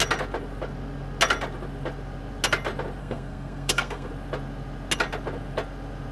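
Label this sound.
drop hammer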